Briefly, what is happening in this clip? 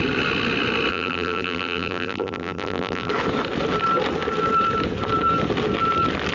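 Steady rush of wind and rolling noise from a moving ride.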